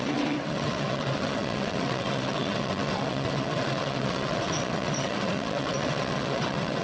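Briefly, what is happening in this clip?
Vadas deep-frying in a kadai of hot oil: a steady sizzle over a steady low background rumble.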